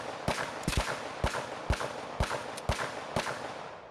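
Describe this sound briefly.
A short-barrelled AR-style rifle firing dozens of single shots at a steady, quick pace, each shot ringing out with an echo. The shots come in several strings with short pauses.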